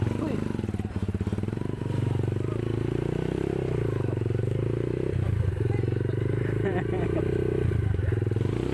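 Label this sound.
motorcycle engine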